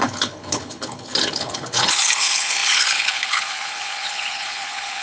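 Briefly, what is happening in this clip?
Distilled water poured from a jug into a plastic jerrycan.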